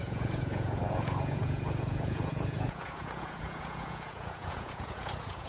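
Motorcycle engine running while riding. It is louder for about the first three seconds, then drops suddenly to a quieter, steady run.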